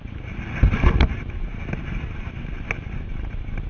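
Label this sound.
wind noise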